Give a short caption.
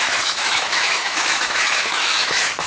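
Skis sliding and scraping over crusted spring snow in a steady, gently pulsing hiss, with many small clicks throughout.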